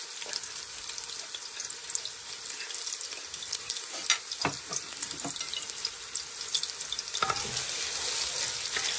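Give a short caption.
Sliced onions sizzling and crackling in hot oil in a metal pot.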